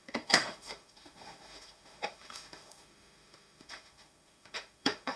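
A cardboard baking soda box being handled and opened, with several short sharp taps and rustles scattered through, over a faint steady low hum.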